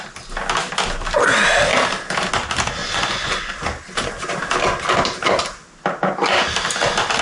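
Hands working at a toy car's cardboard and plastic packaging: scattered clicks and taps with short stretches of rustling and scraping.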